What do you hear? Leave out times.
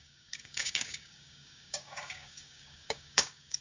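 Eggs being cracked against the rim of a pot and their shells pulled apart: a scatter of sharp taps and crackles.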